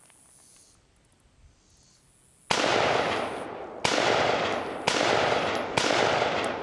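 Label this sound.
pistol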